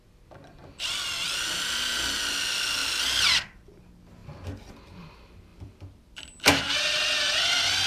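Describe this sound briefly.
Milwaukee cordless impact driver driving 3-inch construction screws into 2x4 framing.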